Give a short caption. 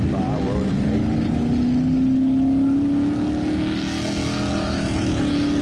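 Suzuki Samurai's small engine working under load as it pushes through deep mud, its pitch rising, dipping briefly a few times with the throttle and holding steady between.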